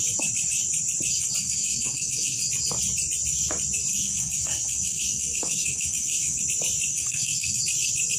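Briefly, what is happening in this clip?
Night insects, crickets, trilling in a steady high chorus, with faint scattered ticks.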